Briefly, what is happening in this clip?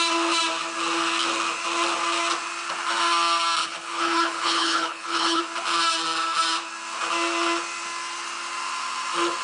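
Dremel rotary tool grinding the filler on a lead toy figure's leg, its motor whining steadily.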